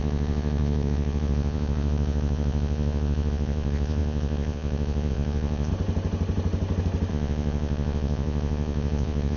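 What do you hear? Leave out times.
Freshly rebuilt Yamaha Raptor 350 ATV's single-cylinder four-stroke engine running at a steady idle, on its first run since a complete rebuild.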